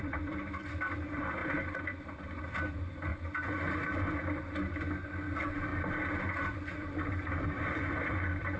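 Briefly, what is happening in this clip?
Fishing vessel's engine and machinery running steadily, with a few sharp knocks.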